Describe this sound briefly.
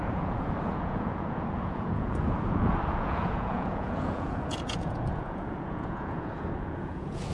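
A steady low rumble throughout.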